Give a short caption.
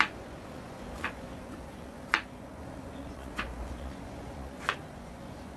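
Kitchen knife cutting eggplant into chunks on a wooden cutting board: about ten sharp, irregular knocks as the blade hits the board, over a steady low background hum.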